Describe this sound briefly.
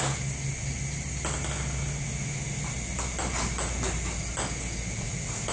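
Table tennis rally: sharp clicks of the ball off the paddles and bouncing on the table.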